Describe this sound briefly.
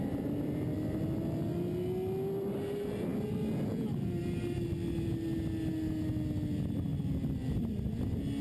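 BMW S 1000 RR's inline-four engine running at speed on track, its pitch climbing as the bike accelerates and sinking as it slows.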